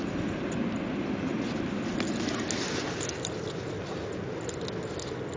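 Dog digging in beach sand, paws scratching and flicking sand in a scatter of small ticks and scrapes, over a steady rush of wind or surf.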